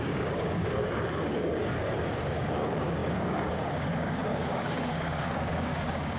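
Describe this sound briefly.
Jet noise from a Eurofighter Typhoon's twin EJ200 turbofans as it flies a display overhead.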